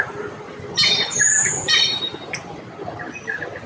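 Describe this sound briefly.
Young long-tailed macaque giving short, high-pitched squeals.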